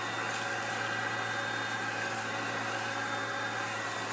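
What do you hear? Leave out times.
Hoover Concept upright vacuum cleaner running steadily with a constant motor hum.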